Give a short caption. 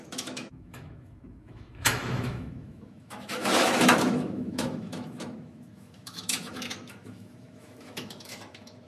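A lift-up glass cabinet door and its hardware being handled: about six separate short rubbing, knocking noises.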